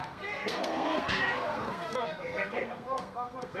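Shouting voices of players and coaches on a football pitch, with a few sharp knocks in between, the first ones about a second in.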